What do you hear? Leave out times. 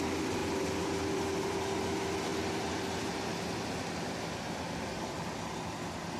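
Rice combine harvester running steadily as it cuts and threshes the crop: a continuous engine drone with a held steady hum.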